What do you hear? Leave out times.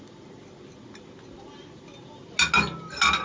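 Glass or ceramic kitchenware clinking.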